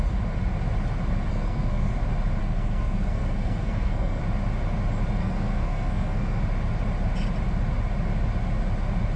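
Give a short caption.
A truck's engine and road noise heard from inside the cab while driving: a steady low rumble.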